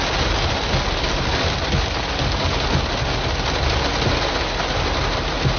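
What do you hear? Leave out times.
Steady rain drumming on a car's roof and windshield, heard from inside the cabin, over a low steady rumble.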